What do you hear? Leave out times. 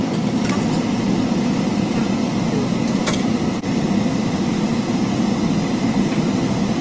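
Steady whir of a kitchen exhaust fan running over the stovetop.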